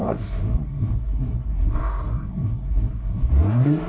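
Rally car engine heard from inside the cabin, idling with a low, uneven pulsing beat. Near the end it is revved up sharply and held at high revs, ready for the stage start.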